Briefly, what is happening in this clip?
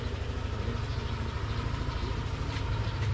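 Yamaha Aerox 155 scooter's single-cylinder, liquid-cooled 155cc engine idling steadily.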